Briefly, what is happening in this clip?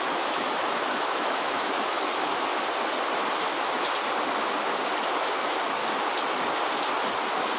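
Steady rain falling: a dense, even hiss of many drops that holds unchanged throughout.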